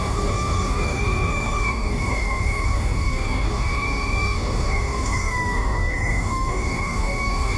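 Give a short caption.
Fire engine siren sounding continuously from inside the cab, held at a near-steady pitch with a few slight dips, over the rumble of the truck on the road.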